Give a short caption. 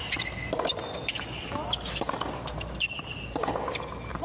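Tennis rally on a hard court: the ball struck back and forth with rackets in a string of sharp pops, with short squeaks of tennis shoes between shots.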